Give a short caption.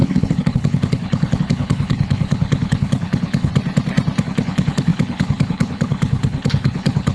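Motorcycle engine running through an aftermarket racing exhaust fitted with a double-blade turbo fan tip, which spins in the exhaust flow.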